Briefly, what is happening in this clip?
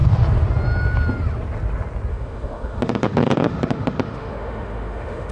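8-go senrin-dama aerial firework shell.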